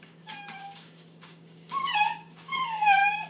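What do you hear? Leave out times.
Bluetick coonhound puppy whining and yowling in drawn-out calls that fall in pitch, about six of them.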